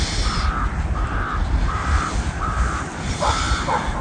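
A crow cawing repeatedly, about six short caws at roughly two a second, over a low steady rumble.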